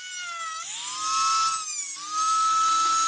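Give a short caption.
High-speed rotary tool with a thin abrasive cut-off wheel cutting into a metal ring held in a vise. Its high whine sags in pitch each time the wheel bites into the metal and climbs back to a steady pitch when it runs free, several times over.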